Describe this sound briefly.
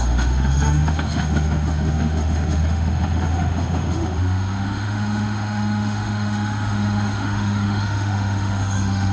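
Caterpillar D6R XL bulldozer's diesel engine running steadily under work as the dozer pushes soil.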